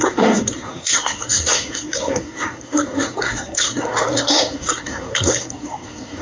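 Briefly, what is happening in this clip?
Close-up wet chewing and lip-smacking of rice and curry eaten by hand: a string of irregular soft mouth clicks and smacks.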